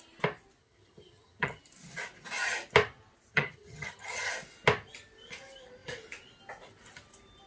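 Large kitchen knife slicing raw chicken breast into strips on a wooden chopping board: about six sharp knocks of the blade striking the board, with scraping between strokes. The knocks stop near the end.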